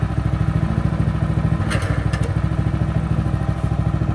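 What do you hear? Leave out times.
Small gasoline engine of a Woodland Mills portable band sawmill running steadily at one speed, with a few sharp ticks now and then.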